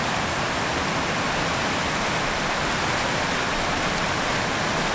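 The Mangfall river rushing over a shallow rocky riffle of white-water rapids: a steady, loud rush of water.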